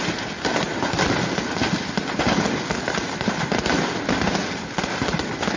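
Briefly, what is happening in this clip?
A fireworks stockpile going off inside a burning building: a dense, unbroken barrage of firecracker pops and bangs, with no let-up.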